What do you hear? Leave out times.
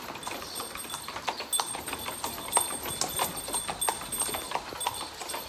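A carriage horse's hooves clip-clopping steadily on stone paving as it pulls a carriage at a walk.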